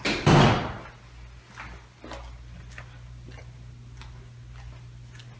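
A door shuts sharply about half a second in. Light, regular footsteps follow over a steady low hum.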